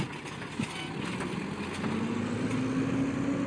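Diesel engine of an automated side-loader garbage truck running after it has set the emptied cart down, its pitch rising slowly in the second half as it moves off.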